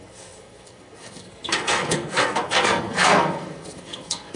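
Sheet-metal panels of a scrapped appliance housing scraping and clanking together as they are handled, loudest from about one and a half to three and a half seconds in, with a sharp click near the end.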